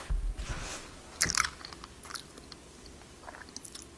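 A few soft low knocks, then a short cluster of small clicks and some fainter ones, from objects being handled on a reading desk close to the microphone, fading into quiet room tone.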